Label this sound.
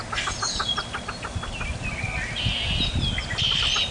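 duck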